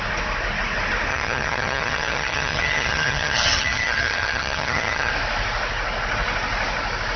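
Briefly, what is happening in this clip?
Tenryū Hamanako Railway diesel railcar standing at the platform with its engine running.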